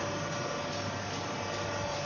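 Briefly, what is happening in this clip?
Steady machinery noise from a pig-slurry treatment plant's pumps and motors: a constant loud hiss and hum with several held tones.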